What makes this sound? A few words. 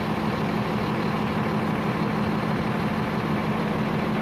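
crane engine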